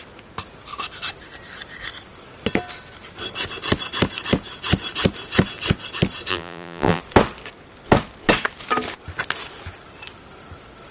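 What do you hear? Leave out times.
Machete blade chopping and cutting green bamboo against a log: scattered sharp cuts.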